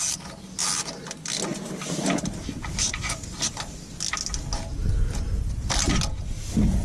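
A 3/8-inch socket ratchet clicking in irregular runs as it is worked back and forth on an extension and a claw-type oil filter wrench, trying to break the oil filter loose. Heavier knocks come in near the end.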